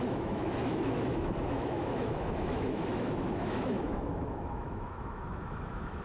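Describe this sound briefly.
Freight train hauled by a Croatian Railways 1141-series electric locomotive rolling directly over a camera set between the rails.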